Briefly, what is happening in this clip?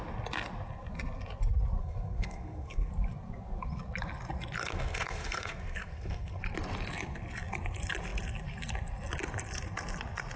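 A dog chewing dried duck bones.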